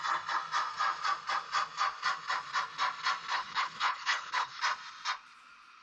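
Sound decoder of a Märklin H0 BR 56.2-8 model steam locomotive, through its small built-in loudspeaker: a steady steam hiss that turns, about half a second in, into even exhaust chuffs at about four a second as the locomotive moves off. The chuffing cuts off suddenly near the end.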